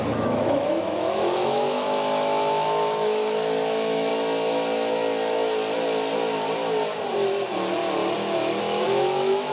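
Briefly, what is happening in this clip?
1976 Ford F-250 pickup's gas engine at full throttle pulling a truck-pull sled.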